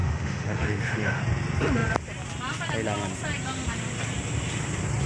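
Background chatter of several people talking at a distance, over a steady low rumble.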